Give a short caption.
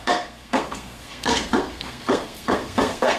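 Sparse free-improvised percussion: short metallic clinks and clattering knocks, with a few ringing pings.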